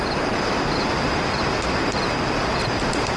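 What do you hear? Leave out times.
Night-time woodland ambience: crickets chirping in an evenly repeating pulse over a soft steady hiss, with scattered small sharp crackles from a campfire.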